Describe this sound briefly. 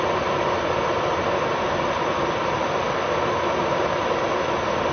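Electric nail drill (e-file) running steadily with a thin bit worked along the cuticle to lift it from the nail plate: a constant motor whine over a gritty grinding hiss.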